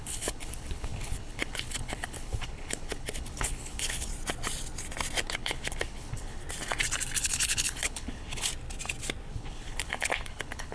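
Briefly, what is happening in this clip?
Paper being handled and torn by hand.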